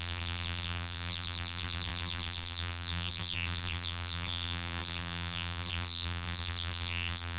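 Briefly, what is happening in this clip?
Songbirds singing: a busy, overlapping run of quick high chirps, trills and short falling notes, over a faint steady low hum.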